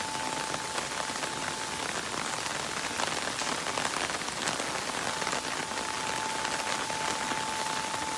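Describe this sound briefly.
Heavy rain pouring down and pattering on the ground and roofs.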